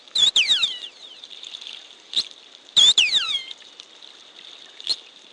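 Killer whale (orca) calls: two bursts, about two and a half seconds apart, each a high call with several downward-sliding whistles. Sharp clicks sound in between, over a steady hiss.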